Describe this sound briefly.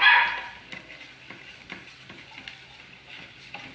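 A small dog barking in quick runs of high-pitched yaps, two to four at a time.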